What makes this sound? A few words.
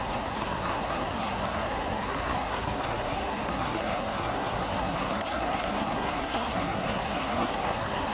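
truck engine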